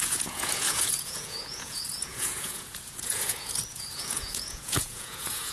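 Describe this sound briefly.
Dry leaf litter and twigs rustling and crackling as they are handled and stepped through.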